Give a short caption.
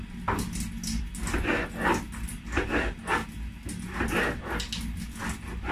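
Kitchen knife slicing a cucumber into strips on a wooden cutting board.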